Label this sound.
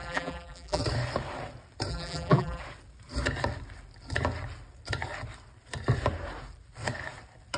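stirring spatula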